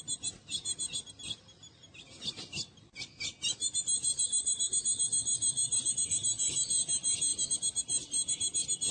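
Female ultramarine grosbeak (azulão) calling with a fast run of short, high, rasping notes. The notes come in broken spurts with a brief pause, then about three and a half seconds in they run together into a dense continuous chatter.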